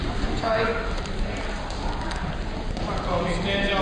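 Voices shouting in a large, echoing gymnasium during a wrestling bout, with light thumps and scuffs of the wrestlers' feet on the mat.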